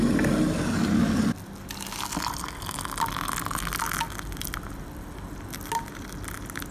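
Hot water poured from a kettle into a mug: a brief louder rush of noise near the start, then a patter of small splashes, drips and clicks.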